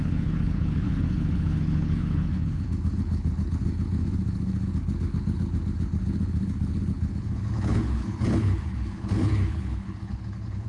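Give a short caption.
1995 Ducati 748SP's 90-degree V-twin engine running just after a cold start, settling at idle.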